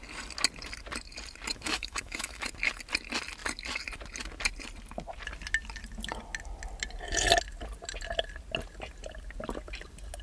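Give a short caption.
Close-miked chewing of sauced Korean fried chicken: a steady run of crunches and wet mouth clicks.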